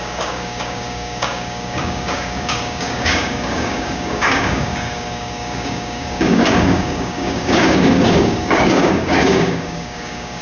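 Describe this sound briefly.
Sheet-metal front cover panel of an Olson oil furnace being worked loose and lifted off: scattered metallic clicks and knocks.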